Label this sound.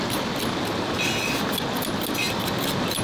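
fork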